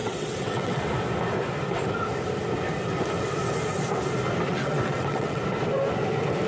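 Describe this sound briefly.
Maroon-and-cream passenger coaches rolling slowly past at close range, their wheels clattering over the rail joints.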